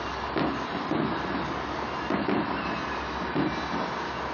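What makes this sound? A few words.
fireworks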